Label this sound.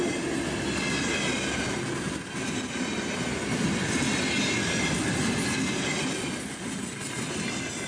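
freight train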